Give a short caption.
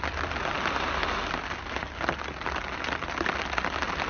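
Rain pattering steadily on a tarp overhead.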